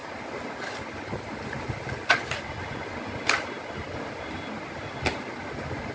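Paper and cardboard packaging being handled: three short, sharp snaps a second or two apart over a steady background hiss.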